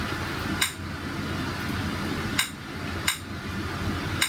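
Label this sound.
clicks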